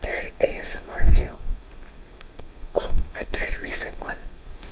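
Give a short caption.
A man whispering close to the microphone, with a few sharp pops on the strongest sounds.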